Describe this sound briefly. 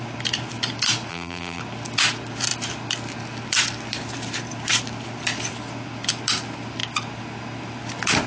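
Obsidian biface being pressure flaked with a metal-tipped pressure flaker.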